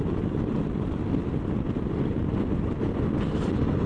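Steady rush of wind and road noise on a motorcycle at riding speed, heard through the rider's microphone, with no clear engine note standing out.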